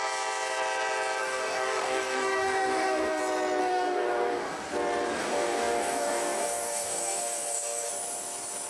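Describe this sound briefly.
Diesel locomotive horn on the Norfolk Southern F9PH-led Office Car Special, sounding a loud, long chord.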